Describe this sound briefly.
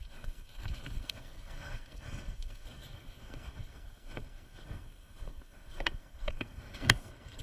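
Footsteps crunching in snow and clothing rubbing against a body-worn action camera.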